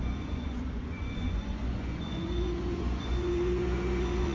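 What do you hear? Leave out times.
JCB 3CX backhoe loader's diesel engine working under load, its revs rising and falling repeatedly as it lifts and moves the bucket.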